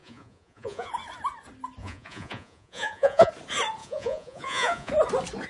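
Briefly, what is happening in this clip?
Hearty human laughter in quick bursts.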